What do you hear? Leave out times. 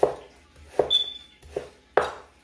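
Cleaver chopping raw chicken breast on a thick round wooden chopping board: irregular knocks of the blade through the meat onto the wood, some single and some in quick runs, with short pauses between.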